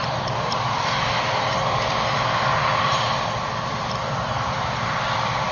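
JCB 4220 Fastrac tractor driving along towing a grain trailer, its engine running with a steady drone. A few light clicks come in the first second.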